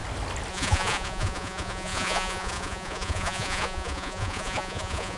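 Outdoor shoreline ambience: wind rumbling on the microphone over a steady hiss, with a few brief soft rustles.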